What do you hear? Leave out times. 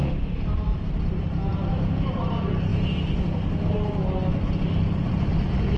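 Turbocharged diesel pro stock pulling tractor engine running at full throttle under load as it drags a weight-transfer sled.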